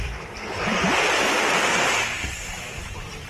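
A small wave washing up onto a sandy beach, swelling and then fading away over about two seconds.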